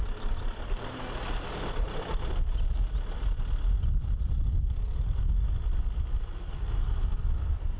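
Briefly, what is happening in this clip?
Diesel farm tractor engine running under load as it drags a disc plough through a muddy rice paddy.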